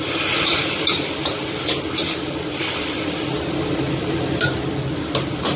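Eggplant and anchovy stir-fry being stirred in a pan: a steady sizzle with scattered knocks and scrapes of the stirring utensil against the pan, about eight in all. A little water has just gone in with the eggplant and tomato.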